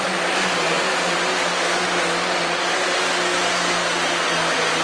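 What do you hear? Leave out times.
Pro Stock pulling tractor's turbocharged diesel engine at full power, pulling the weight-transfer sled.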